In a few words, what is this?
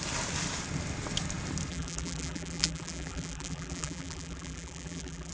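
crackling noise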